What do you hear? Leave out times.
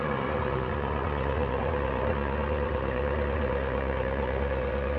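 JCB 3DX backhoe loader's diesel engine running steadily, its note shifting a few times.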